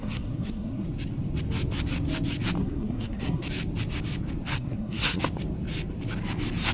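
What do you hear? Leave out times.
Pink pastel crayon scratching on lined notebook paper in quick, irregular strokes as it colours in a shape, over a faint steady low background noise.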